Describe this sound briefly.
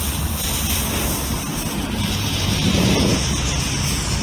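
Category 1 'Blue Flame' firework fountain burning with a steady hissing rush as it sprays sparks.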